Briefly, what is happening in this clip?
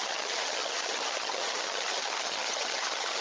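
Shallow, rocky river rushing steadily over stones and a low weir, a constant even wash of water.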